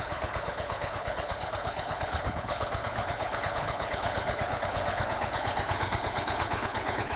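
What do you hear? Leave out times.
Walk-behind power tiller's engine running steadily under load as it pulls a ridging plough through the soil, with a fast, even firing beat.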